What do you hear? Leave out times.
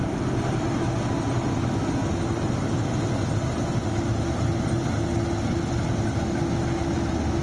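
Several Claas Lexion combine harvesters cutting wheat, a steady loud drone of engines and threshing.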